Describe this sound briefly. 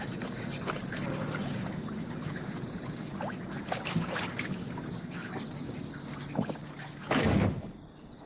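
Bathwater dripping and trickling in a bathtub over a steady low hum, with a few faint clicks.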